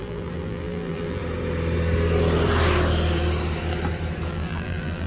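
A motor vehicle engine running with a steady low hum, with the rush of a vehicle passing close about two and a half seconds in.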